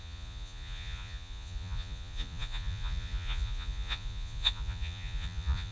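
Water lapping and knocking against a small boat's hull: irregular sharp ticks, a few a second, the sharpest a little past halfway, over a steady low rumble of wind on the microphone.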